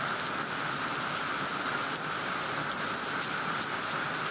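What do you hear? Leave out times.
Heavy rain pouring steadily onto tree leaves and a tiled roof, an even unbroken hiss of downpour.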